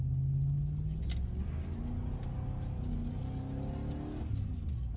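Car engine accelerating hard to merge into traffic, heard from inside the cabin. The engine note climbs, drops about a second in, climbs again and falls away near the end.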